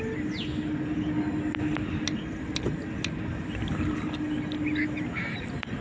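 Birds calling in open country, with a few sharp clicks and a steady low hum underneath.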